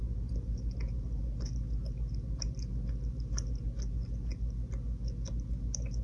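Chewing a Skittles candy close to the microphone: small irregular mouth clicks over a steady low hum.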